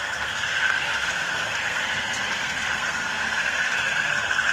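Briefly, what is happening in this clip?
Model freight train rolling along the layout's track: a steady rolling hiss of many small wheels on the rails as the cars pass.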